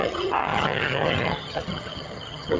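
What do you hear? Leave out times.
A Siberian husky and a border collie scuffling with each other.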